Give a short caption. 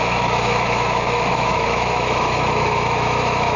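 Engine of a BCS 853 walk-behind tractor running steadily under load while pushing a snow blade through snow with an ice crust. The barbell weights hung on its wheels clank a bit as it bumps along.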